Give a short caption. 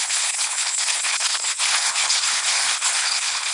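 Hitachi angle grinder running at speed with its disc against steel, grinding down fresh weld beads on a car's door pillar: a steady high whine over a harsh grinding hiss.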